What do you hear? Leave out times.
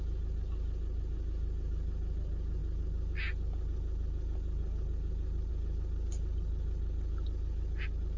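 Steady low rumble of an idling vehicle engine.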